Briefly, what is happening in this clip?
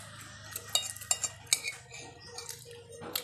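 Tableware clinking.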